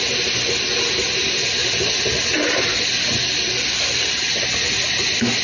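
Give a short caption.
Bathroom sink tap running steadily, an even hiss of water.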